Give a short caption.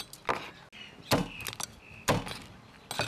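Large kitchen knife chopping raw mud crabs into pieces on a wooden cutting board.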